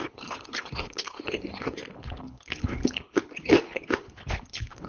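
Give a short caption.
Close-miked slurping and chewing of black-bean-sauce instant noodles (jjajang ramyeon). Wet chewing clicks run throughout, with several louder slurps spread through.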